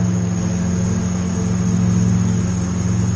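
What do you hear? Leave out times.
Steady low engine drone from distant motor traffic, swelling and fading slowly, with a constant high chirring of insects over it.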